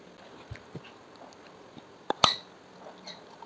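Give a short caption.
Close-miked biting and chewing of fired clay pottery pieces.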